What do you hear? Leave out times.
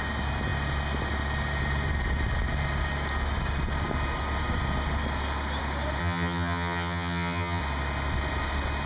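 Crane's engine running steadily under load while it holds a heavy rooftop air-conditioning unit aloft: a loud, even, low hum.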